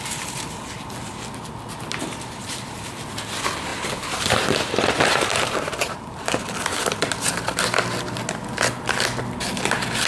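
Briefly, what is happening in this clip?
A dry, crisp sheet of nori seaweed crackling and crinkling under the fingers as it is handled, folded in half and creased along the fold.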